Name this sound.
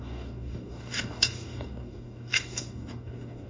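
clicks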